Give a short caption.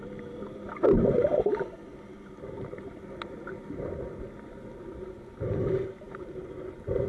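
Muffled underwater water noise picked up by a camera below the surface: gurgling and sloshing that comes in irregular swells.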